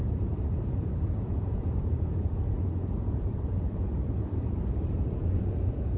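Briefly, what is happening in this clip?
Cabin noise inside a moving vehicle: a steady low rumble of tyres on a sealed road and the engine running.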